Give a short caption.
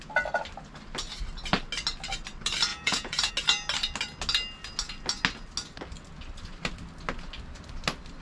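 Wood fire crackling and popping, with irregular sharp snaps over a low steady hiss.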